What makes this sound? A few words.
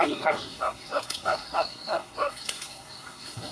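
animal call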